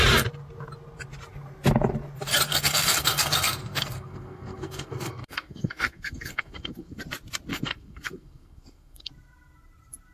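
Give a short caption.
Clicks and light rattling of small metal parts being handled.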